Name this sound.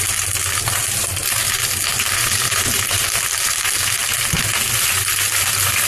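frying pot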